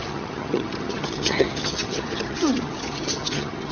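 Light rustling and scattered small clicks and taps as a faux-leather tote bag and its contents are handled, with one brief falling squeak a little past the middle.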